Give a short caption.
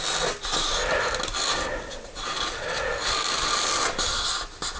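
Pen scratching as it traces around a paper template onto a Styrodur foam board, in short strokes with brief pauses between them.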